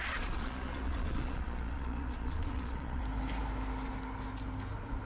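Wind buffeting the microphone with a steady low rumble, over the rustle and crackle of gloved hands wrapping tape around a steel antenna mast. A faint steady hum runs from about two to five seconds in.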